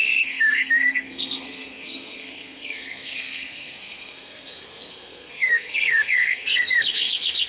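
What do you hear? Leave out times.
Wild songbirds singing: two bursts of fast, high trills.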